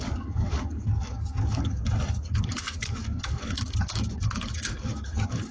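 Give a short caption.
Car interior noise while driving: a steady low road and engine rumble with many short clicks and rattles throughout.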